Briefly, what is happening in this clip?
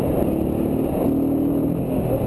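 Dirt bike engine running hard on the move, its pitch climbing under throttle and dropping back again and again as the rider works through the gears, over a constant rush of wind and noise from the ride.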